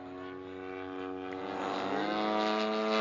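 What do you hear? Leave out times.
100cc gasoline engine and propeller of a giant-scale AeroWorks Yak 55M RC aerobatic plane in flight, a steady buzzing drone.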